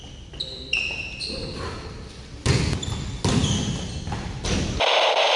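Basketball bouncing on an indoor court amid short high squeaks of sneakers on the floor, with two loud bounces about three seconds in. A short burst of hiss comes near the end.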